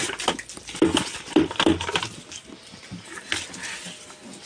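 Goats jostling and feeding at a wooden trough of onion and potato peels: a few sharp knocks in the first two seconds, then softer scattered rustling and small clicks.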